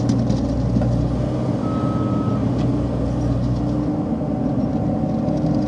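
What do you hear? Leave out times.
ASV PT-100 compact track loader's diesel engine running steadily as the machine is operated.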